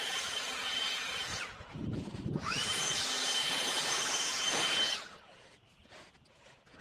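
Handheld leaf blower running with a high, steady whine; it is let off about two seconds in and the whine falls away, then it is triggered again, spinning back up with a rising whine, and runs until it stops about five seconds in.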